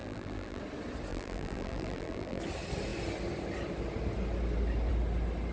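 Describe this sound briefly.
Low, steady vehicle rumble with a faint steady hum, overlaid by gusts of wind buffeting the microphone.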